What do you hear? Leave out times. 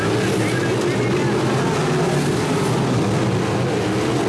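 Several dirt-track Modified race cars running at speed around the oval, their V8 engines blending into a steady, loud drone.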